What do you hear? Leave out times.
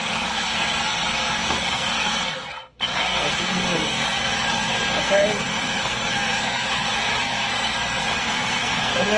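Electric food processor running steadily on its low setting, churning flour, salt and fresh spinach while eggs go in through the feed tube.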